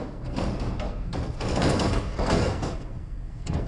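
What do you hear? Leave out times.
Metal wire shelving racks clattering and scraping as they are handled and dropped, in irregular bursts, over a steady low hum.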